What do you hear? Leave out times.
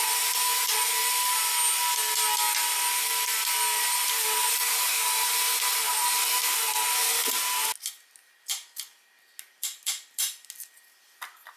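Kitchen cooking sounds.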